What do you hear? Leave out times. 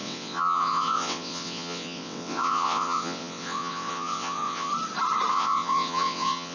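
Caged zebra doves cooing, several birds calling in turn.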